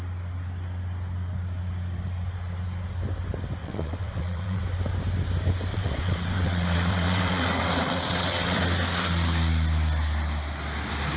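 Canadair amphibious water bomber's engines droning as it skims the lake scooping water, swelling with a loud rush of spray and full power as it lifts off close by; the engine pitch drops about nine and a half seconds in as it passes.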